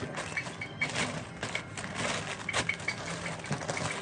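Wrapping paper crinkling and rustling in irregular crackles as it is folded and crumpled by hand around a gift.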